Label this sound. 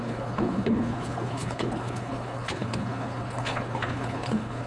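transmission cover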